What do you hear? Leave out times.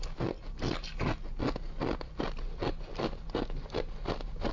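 Shaved ice refrozen into a brittle, lacy block being bitten and chewed.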